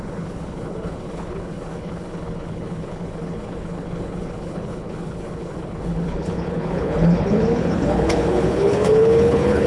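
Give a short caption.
Single-deck diesel bus heard from inside the saloon, its engine running with a steady drone.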